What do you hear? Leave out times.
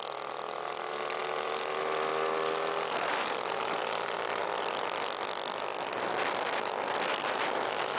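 Small minibike engine accelerating.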